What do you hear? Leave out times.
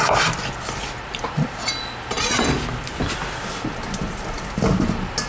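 Kitchen knife cutting raw potatoes into fries on a wooden cutting board.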